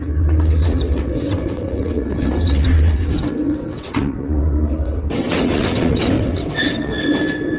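Domestic pigeons cooing low in a wire cage, with short high chirps over the top and a brief rush of flapping wings about five seconds in.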